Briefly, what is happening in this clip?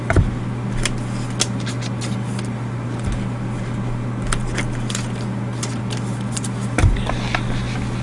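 Scattered light clicks and brief crinkly rustling from work at a desk, with a few soft thumps, over a steady low hum.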